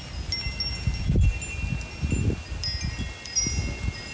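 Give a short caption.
Wind chimes ringing, several clear high tones struck at different moments and overlapping as they ring on. Underneath, low rumbling bumps on the microphone.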